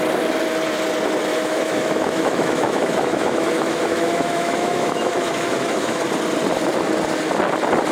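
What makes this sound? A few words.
UTV engine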